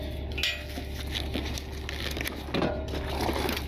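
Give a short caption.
Scattered metal clicks and clinks as a strap's hook is fastened around a chrome truck bumper to hang a tow light bar.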